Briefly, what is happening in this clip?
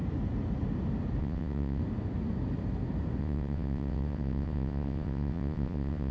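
Steady jet airliner cabin noise heard from a window seat beside the engine on final approach: an even low rumble of engine and airflow with a faint steady whine.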